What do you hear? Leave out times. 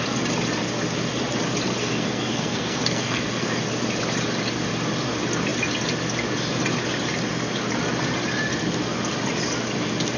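Reef aquarium water circulating: a steady trickling wash of running water with scattered small drips and a faint low pump hum.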